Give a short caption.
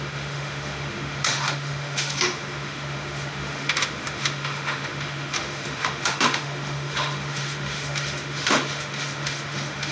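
Scattered sharp metal clinks and taps of a wrench and hand tools on an oil burner's parts.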